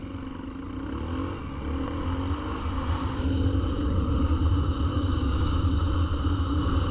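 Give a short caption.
Dirt bike engine running along a trail.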